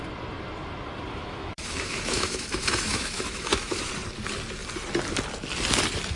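A Fujihome mini ceramic fan heater's fan running steadily. Then, after a cut nearly two seconds in, plastic bubble wrap crinkles and crackles with many small pops as it is handled and pulled off.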